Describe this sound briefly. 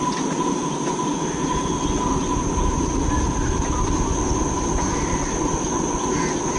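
Insects droning steadily in the vegetation, two held tones, one high and one lower, over a low rumble, with a few faint bird chirps.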